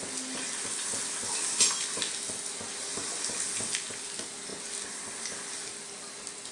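Potato papad deep-frying in hot oil in a steel kadhai: steady sizzling of the bubbling oil, with a few sharp clicks of metal tongs against the pan, the loudest about one and a half seconds in.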